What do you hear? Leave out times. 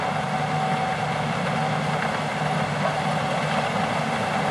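Gleaner S68 combine, with its AGCO Power 8.4-litre six-cylinder engine, running while it harvests corn.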